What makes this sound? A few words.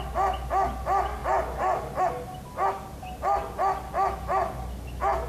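dog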